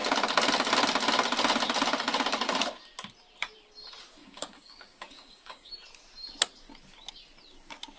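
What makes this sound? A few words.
birds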